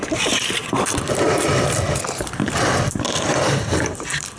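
Foil wrapper of a Kinder Surprise chocolate egg crinkling as it is peeled off by hand, in an irregular run of small crackles.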